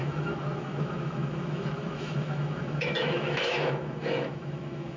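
A metal griddle plate clanking against the grates as it is set inside a Pit Boss pellet grill, a few sharp clatters about three to four seconds in, the loudest near the middle of them. Under it runs a steady low hum from the freshly started grill.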